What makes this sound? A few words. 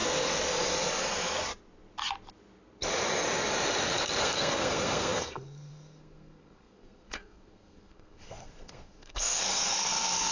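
vacuum cleaner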